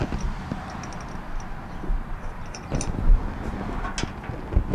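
Scattered light clicks and knocks of bolts and metal mower-deck parts being handled and lined up by hand, with one louder knock about three seconds in.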